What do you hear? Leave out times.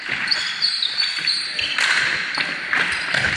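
Indoor hockey sticks knocking the ball in an echoing sports hall.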